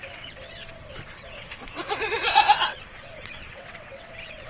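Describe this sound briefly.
Desi goats bleating.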